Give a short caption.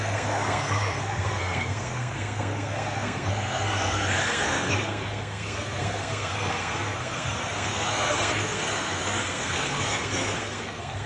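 Electric 1/8-scale RC truggies racing on a dirt track: a continuous mix of motor whine and tyres on dirt that swells and fades as the trucks pass, over a low steady hum.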